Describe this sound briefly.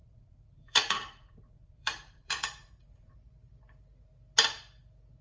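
Kitchen tongs clacking against the strainer and pot while lifting out spaghetti.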